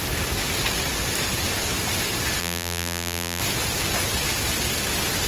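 Steady rush of water falling from a small artificial rock waterfall.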